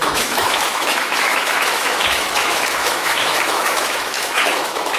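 Audience applauding: many hands clapping, breaking out suddenly and carrying on steadily.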